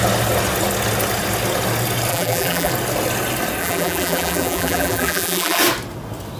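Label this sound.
watering can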